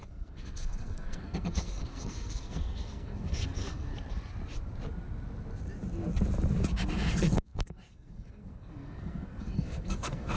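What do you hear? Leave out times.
Wind buffeting the microphone of a moving action camera, a steady heavy rumble, with indistinct voices now and then.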